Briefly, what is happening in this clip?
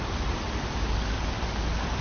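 Water curtain, a thin sheet of water falling down a dark stone wall into a lotus pond, giving a steady splashing hiss.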